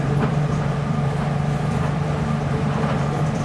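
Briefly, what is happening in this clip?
Nippori-Toneri Liner rubber-tyred automated guideway train running on its elevated concrete guideway, heard from inside the car: a steady low hum from the tyres and running gear.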